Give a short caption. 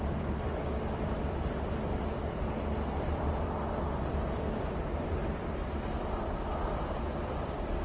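Road noise heard from inside a moving vehicle.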